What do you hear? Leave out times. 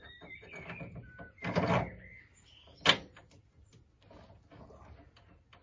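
Scattered knocks and metallic clinks of a suspension arm and its bolt being worked into place by hand under a car.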